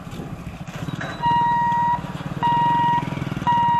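Level-crossing warning beeper sounding as the electric boom barriers lift: a steady high beep, repeating about once a second, three times from about one and a half seconds in. Under it, the low running of idling engines.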